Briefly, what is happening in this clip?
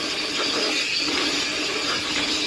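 Yeti SB150 mountain bike riding down a dirt trail: the rear hub's freewheel clicks fast while coasting over steady tyre and trail noise.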